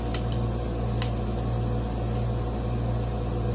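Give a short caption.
Window air conditioner running: a steady low hum with fan noise, and a few faint ticks.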